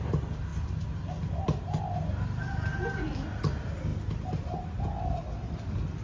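Wooden pestle knocking in a clay mortar a few times, a second or two apart, as salad is pounded, with a dove cooing in the background.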